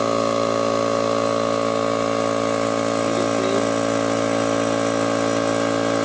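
DeWalt twin-stack oil-bath air compressor, a piston-and-ring pump, running just after being switched on: a loud, steady, even hum with several fixed tones and no change in speed.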